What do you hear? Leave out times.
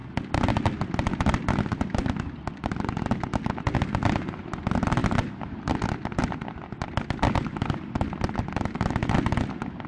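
Fireworks going off in a dense barrage: aerial shells bursting one on top of another with a rapid, continuous crackle of reports.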